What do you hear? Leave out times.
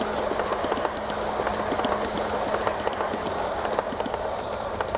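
Gauge 1 live-steam train's coaches rolling past on metal garden-railway track.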